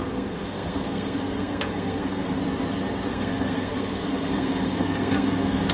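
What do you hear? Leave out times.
ENCO vertical band saw running with no load: a steady motor and blade hum, with a few faint clicks.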